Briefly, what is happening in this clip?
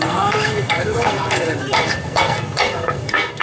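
Two steel spatulas striking and scraping a flat iron griddle while chopping and stirring mutton katakat, over a steady sizzle of frying.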